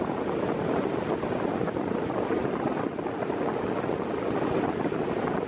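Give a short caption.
Mondial Maxi Power 40 cm 140 W floor fan running at top speed: a steady, even rush of air.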